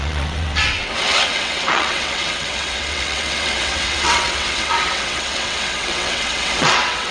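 Huron M66 milling machine running under power feed: a low hum swells as it starts, then a steady mechanical drone, with several clunks from the machine's levers and handwheels, the loudest about six and a half seconds in.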